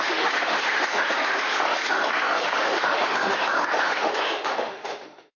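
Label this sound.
applause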